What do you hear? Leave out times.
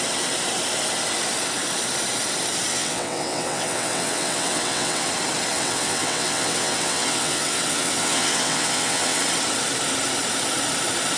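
Handheld vacuum cleaner running flat out, its suction driving a small Lego turbine engine: a loud, steady rush of air with a high whine.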